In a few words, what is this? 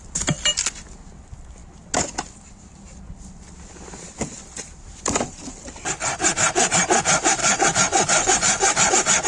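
saw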